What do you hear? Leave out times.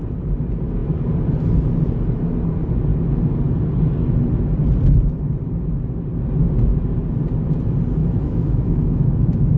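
Steady low rumble of a car's engine and tyres heard from inside the cabin as it creeps along in slow traffic, with a couple of faint knocks.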